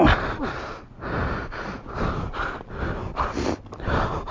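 A person panting hard in a run of heavy breaths, with one louder breath about a quarter second in: out of breath from the strain of pushing and lifting a stuck motorbike.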